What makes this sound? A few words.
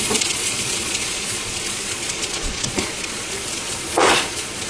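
frying pan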